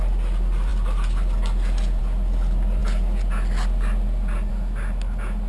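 Wood-fired rocket heater burning hard: a steady low rumble from the fire and its draft, with irregular small crackles and pops scattered through.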